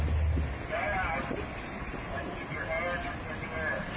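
Indistinct voices of people talking nearby, over a steady low outdoor rumble that is loudest in the first second.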